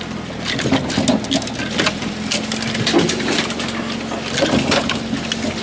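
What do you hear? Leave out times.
Jeep engine running steadily at a low crawl.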